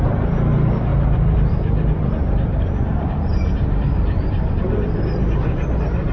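Low rumble of street traffic fading away, with small birds chirping faintly and repeatedly from about half a second in.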